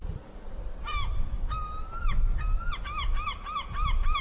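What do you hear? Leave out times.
A bird calling: a few drawn-out calls.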